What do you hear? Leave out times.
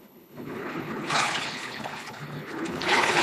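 Top-loading Waveforce 14 kg washing machine on its jeans cycle.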